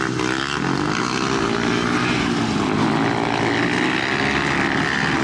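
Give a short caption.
Several speedway solo motorcycles running, their single-cylinder engines rising and falling in pitch as the riders open and close the throttle, overlapping one another.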